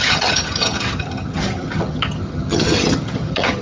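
Long metal bar spoon scraping and clinking against a glass bowl as it scoops soft durian flesh: a run of clicks and scrapes at first, then a few short, fainter ones.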